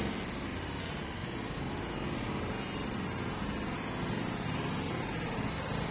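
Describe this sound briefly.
Steady, continuous hum of road traffic.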